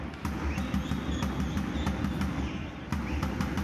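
Davul, the large Turkish bass drum, beaten in a steady march beat, its deep thuds echoing through a large hall.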